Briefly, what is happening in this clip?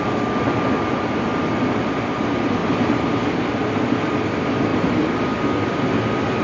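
Running sound of a 205 series electric commuter train heard from inside its motor car, MoHa 205-52. The traction motors give a high whine whose pitch climbs slowly as the train gathers speed, over a steady rumble of wheels on rail.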